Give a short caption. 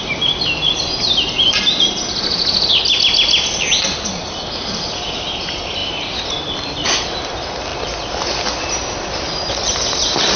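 Woodland birds singing and calling.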